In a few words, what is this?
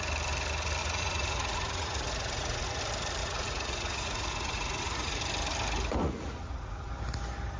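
car engine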